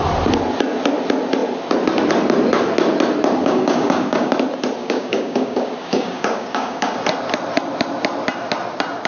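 Wooden mallet striking the edge of a sheet of metal laid over a steel bar, bending it into a fold: a steady run of quick, even strikes, about three to four a second, starting about half a second in.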